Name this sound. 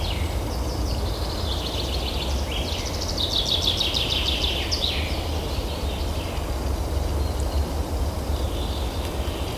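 songbird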